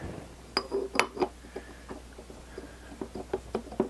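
Metal cutter disc clinking and tapping against the steel drive shaft and pin of a worm-drive gearbox as it is fitted on by hand: a few sharp clinks about a second in, then a run of lighter, irregular taps.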